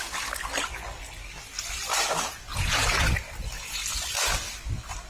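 A gathered cast net holding mud and fish is swished through shallow muddy water to rinse it, splashing and sloshing in several bursts. The sharpest splashes come about two seconds in and again about four seconds in.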